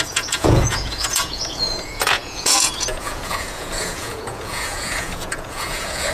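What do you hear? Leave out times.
Small screws on a metal ECU holder being undone with an allen key while the metal box is handled: light metallic clicks and scrapes.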